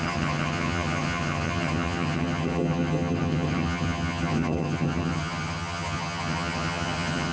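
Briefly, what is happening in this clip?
A 2006 Ford F350 Super Duty's 6.0L V8 turbo diesel engine idling steadily.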